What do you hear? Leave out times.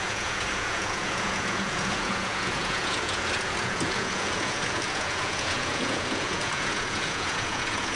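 Hornby OO gauge Terrier tank locomotive running on model railway track, pulling two four-wheel coaches: a steady running noise with faint scattered clicks.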